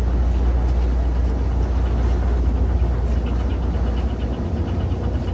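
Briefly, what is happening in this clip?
Steady low rumble of wind buffeting the microphone, swelling and easing slightly, with a faint hum underneath.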